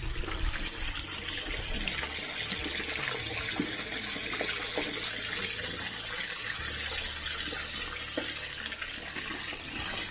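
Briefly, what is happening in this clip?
Pieces of pork entrecôte sizzling as they sear in a kazan of hot sunflower oil.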